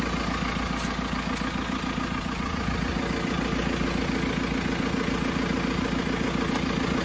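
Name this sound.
backhoe engine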